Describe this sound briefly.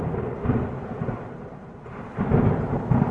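Rolling thunder.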